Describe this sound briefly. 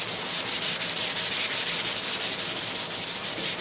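Hand-scuffing a Harley-Davidson FXR's steel fuel tank with an abrasive pad.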